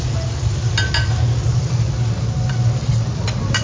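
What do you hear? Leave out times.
Seafood sizzling on a teppanyaki steel griddle while metal spatulas scrape and tap against the hot plate, with many sharp clicks scattered throughout. A steady low hum runs underneath.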